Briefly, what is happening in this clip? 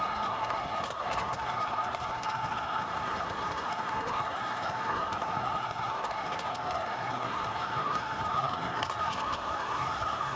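Electric toy train running on three-rail tinplate track, heard up close from on board.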